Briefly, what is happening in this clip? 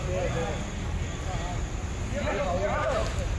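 Football kicked during a five-a-side game on artificial turf: two sharp knocks.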